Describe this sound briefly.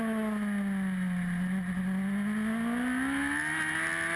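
Superbike racing engine recorded onboard at high revs, the pitch rising and falling as the rider works through the gears.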